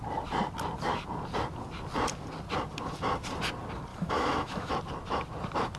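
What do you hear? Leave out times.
Litter of Mastín puppies suckling at their mother's teats: a busy run of short wet sucking and smacking noises.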